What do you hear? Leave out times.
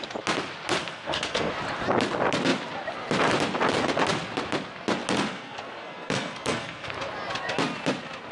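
Aerial fireworks shells bursting in a dense run of sharp bangs and crackles. They come in thick clusters separated by short, quieter spells.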